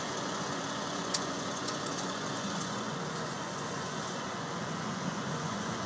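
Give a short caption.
Heavy tow truck's diesel engine idling steadily.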